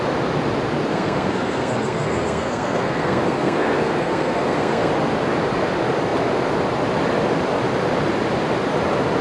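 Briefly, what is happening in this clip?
Steady rushing of running water, an even unbroken wash of sound.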